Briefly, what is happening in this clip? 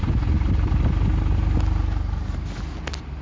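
2001 Honda Civic's four-cylinder engine idling, heard at the tailpipe.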